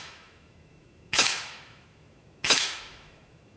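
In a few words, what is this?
air rifle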